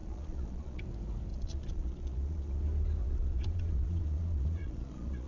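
A few light metallic clicks and taps as clutch springs and bolts are fitted by hand into a Royal Enfield Bullet's clutch pressure plate, over a low rumble that swells in the middle.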